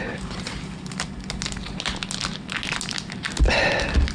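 Plastic and cardboard packaging crinkling and rustling in the hands as taped wrapping is picked at, in scattered short crackles. A denser burst of rustling and a couple of soft knocks come about three and a half seconds in, as the cardboard is pressed down on the table.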